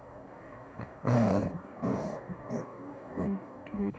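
A short, loud vocal sound about a second in, with a low, rough pitch, followed by laughing.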